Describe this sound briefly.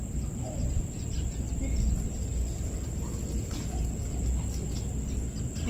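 Outdoor ambience: a low steady rumble and a constant high-pitched drone, with a few faint scattered ticks.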